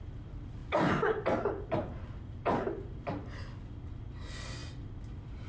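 A young woman coughing hard, about five harsh coughs starting about half a second in, followed by a short breathy hiss.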